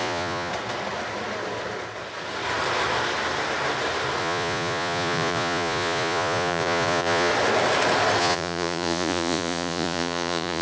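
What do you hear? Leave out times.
Model railway trains running past on the track, their wheels rumbling and clattering on the rails.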